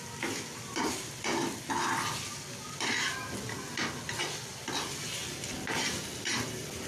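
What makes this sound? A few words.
stirring in pan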